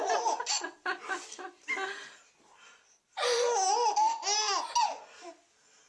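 Baby laughing, with others laughing along: a quick run of short laughs, then after a brief pause a longer, high-pitched laugh that rises and falls in pitch.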